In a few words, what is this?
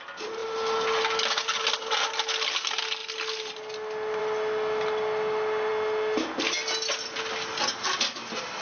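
compactor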